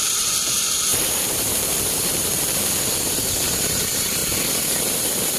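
Sawmill band saw running with a steady, even hiss.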